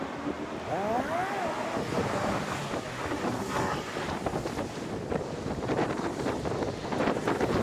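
Wind buffeting the microphone on a moving electric scooter, over a steady rush of street and traffic noise. A short wavering tone rises and falls about a second in, and the buffeting grows denser near the end.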